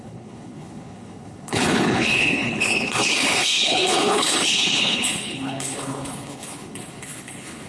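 Table tennis rally: the celluloid-type ball clicking off rubber bats and the table, many quick hits in a row, with sharp high squeaks and a player's shout, starting suddenly about one and a half seconds in and dying away near the end as the point is won.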